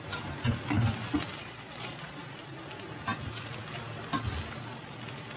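Metal spoon stirring cooked dum biryani in a stainless steel pot: soft rustling of rice with scattered clinks and knocks of the spoon against the pot, loudest about half a second in.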